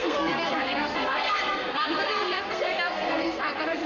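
Speech: a woman talking into interview microphones in a large hall.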